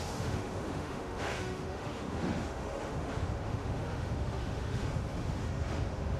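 Waves breaking and washing against the rocks of a jetty, with steady wind rumbling on the microphone; two brief surges of surf near the start and about a second in.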